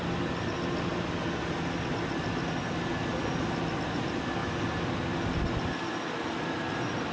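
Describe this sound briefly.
Steady hum of an idling vehicle engine over traffic noise.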